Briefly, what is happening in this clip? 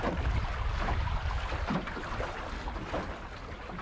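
Water rushing along and waves slapping irregularly against the aluminum hull of a Grumman 17 canoe sailing through choppy water, with wind buffeting the microphone in gusts.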